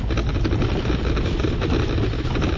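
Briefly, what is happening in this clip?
Wind buffeting the microphone and tyre-and-track noise while riding a Trek Powerfly 4 electric mountain bike downhill.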